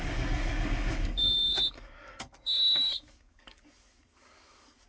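John Deere 7420 diesel tractor's starter cranking the engine for about two seconds without it catching, the newly changed fuel filters not yet filled with fuel; then the dashboard warning buzzer gives two short high beeps.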